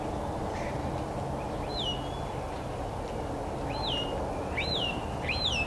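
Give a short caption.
Northern mockingbird singing.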